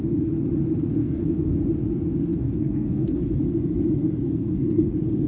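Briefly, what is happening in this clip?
Steady low drone inside the cabin of a Boeing 737 airliner in flight: jet engine and airflow noise heard from a window seat.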